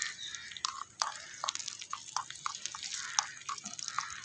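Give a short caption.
Chopped onions sizzling and crackling in hot oil in a small clay pot, stirred with a tiny spoon.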